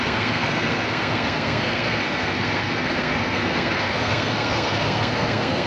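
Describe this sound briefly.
Slitting and rewinding machine running steadily, dividing a wide roll of self-adhesive label stock into narrower rolls: an even mechanical whir with a low hum underneath, unchanging throughout.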